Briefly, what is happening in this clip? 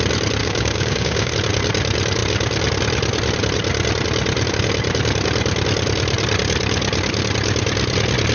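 Small electric motor of a homemade spinning-spring toy running steadily.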